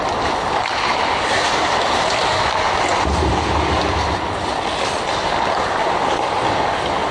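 Ice hockey play on a rink: a steady hiss of skates on the ice with scattered sharp clacks of sticks and puck, and a brief low rumble about three and a half seconds in.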